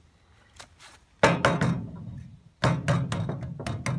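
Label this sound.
handling noise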